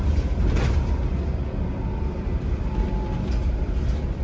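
Inside a 2008 NABI 40-SFW transit bus, its Cummins ISL diesel engine running with a steady low rumble and cabin noise. There is one brief knock a little under a second in.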